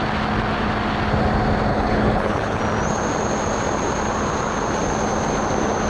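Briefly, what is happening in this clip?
Skyhunter FPV plane's electric motor and propeller running in flight, heard from the onboard camera over a steady rush of air noise.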